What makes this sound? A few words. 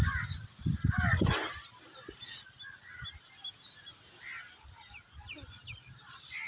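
rustling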